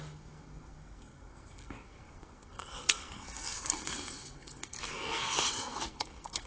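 Two people biting into and chewing Korean fried cheese balls soaked in sauce, close to the microphone. There is a sharp bite about three seconds in and a louder stretch of chewing around six seconds.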